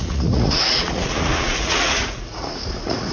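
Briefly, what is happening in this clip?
Wind rushing over the microphone of a pole-held action camera as a skier descends a steep snow run.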